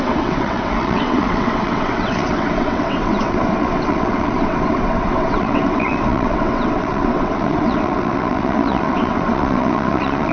District d'Aurangabad, Maharashtra, Inde - Peaceful Ajanta
Close to the Ajanta 5th century Buddhist caves flows a river.
Maharashtra, India, October 2015